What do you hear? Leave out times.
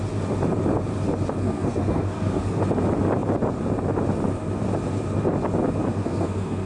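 Twin 270 hp Nanni marine diesel engines driving a 9.5 m motor launch at speed: a steady engine drone under rushing water and wind on the microphone.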